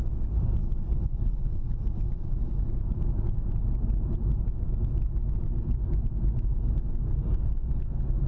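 A car driving at a steady speed, heard from inside the cabin: a steady low rumble of engine and tyre noise.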